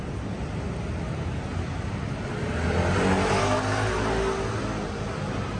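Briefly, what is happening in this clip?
Road traffic on a city street: a steady low rumble.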